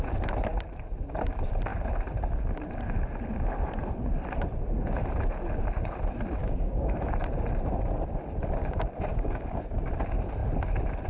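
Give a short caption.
Mountain bike descending fast on a dirt trail covered in leaves: wind buffets the camera's microphone with a steady low rumble, and the tyres roll over dirt and leaves, with scattered sharp knocks and clatter from the bike over bumps.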